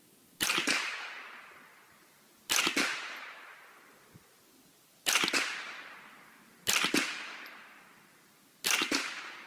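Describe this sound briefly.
A .22 LR rifle (Core 15 .22 LR upper on an AR-15 lower) fired semi-automatically at a slow, steady pace.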